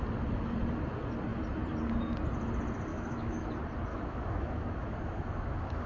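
Wind rumbling over the microphone of a camera carried on a moving bicycle, a steady low rush. About two and a half seconds in there is a brief, faint, rapid high ticking.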